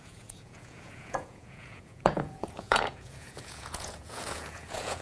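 A glass mixing bowl and kitchen utensils being handled on a countertop: a few separate clinks and knocks about a second apart, one of them ringing briefly.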